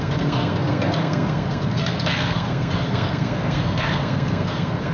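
Dried red chillies frying in shallow oil in a steel wok, stirred with a metal spatula that scrapes the pan now and then, over a steady low rumble from the gas burner.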